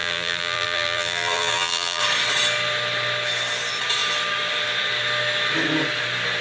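Craftsman 10-inch radial arm saw running with a steady motor hum while its blade is pulled across a pine rail to cut a tenon. The blade bites into the wood for about a second and a half starting about one and a half seconds in, then briefly again about three and a half seconds in.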